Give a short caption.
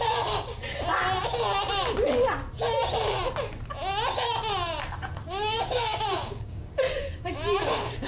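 Baby laughing hard.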